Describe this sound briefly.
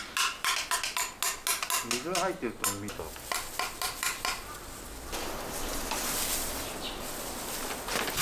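Folding hand saw cutting through a green bamboo stalk.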